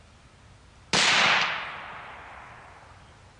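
A single .22 LR shot from a Ruger 10/22 semi-automatic rifle: one sharp report about half a second in, with an echo that dies away over about two seconds.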